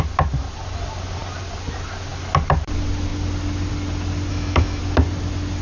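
Light, sharp metallic knocks as the sheet-steel plates of a model steam engine's firebox are fitted by hand onto threaded steel rods: three pairs of quick knocks, a couple of seconds apart.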